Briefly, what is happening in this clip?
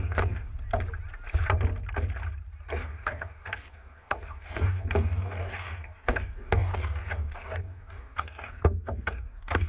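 Seawater slapping and splashing against the nose of a stand-up paddleboard close to the microphone, with irregular sharp splashes of the paddle blade dipping in, over a steady low rumble.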